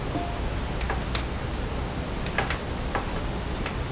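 Autumn olive berries being plucked by hand from their stems over a glass bowl: scattered light clicks and ticks, sometimes two or three in quick succession.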